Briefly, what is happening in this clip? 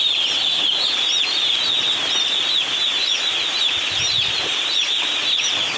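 Hundreds of day-old chicks peeping all at once: a dense, steady chorus of high chirps.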